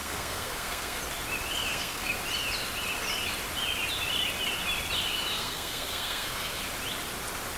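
Outdoor night ambience: a steady background noise with a run of short, high chirping calls between about one and a half and seven seconds in.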